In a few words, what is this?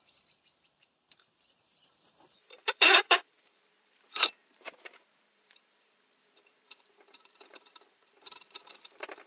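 file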